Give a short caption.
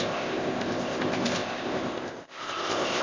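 Heidelberg Original cylinder die-cutting press running and cutting paper sheets: a steady, loud, rhythmic mechanical clatter of the feed, cylinder and grippers cycling.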